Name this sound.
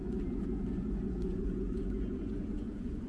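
vehicle engine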